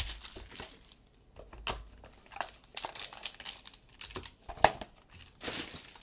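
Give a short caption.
Trading-card packaging being opened by hand: cardboard box and plastic wrappers tearing and crinkling in short, scattered rustles.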